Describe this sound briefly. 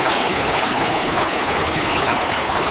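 Little Miami River water rushing over a shallow riffle.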